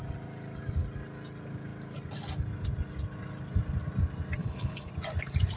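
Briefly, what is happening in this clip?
Small boat engine idling steadily.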